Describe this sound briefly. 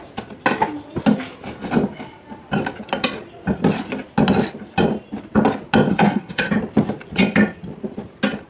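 Jalebis deep-frying in hot oil in a kadhai: a steady sizzle with a few spatula taps.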